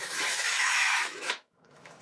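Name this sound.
knife cutting paper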